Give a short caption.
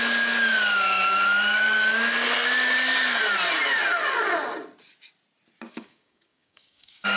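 Electric meat grinder running as paratha and banana are fed through it, its motor whine wavering in pitch under the changing load.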